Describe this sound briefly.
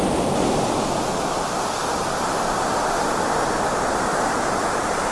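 Ocean surf breaking and washing up a sand beach: a steady rush of white water.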